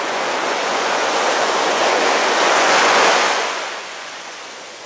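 A single rush of surf-like noise that swells to a peak about three seconds in, then fades away.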